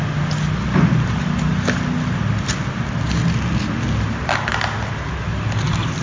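Scattered crackles and clicks of a plastic blister pack being peeled from its cardboard backing, with a small cluster of them about four seconds in, over a steady low hum.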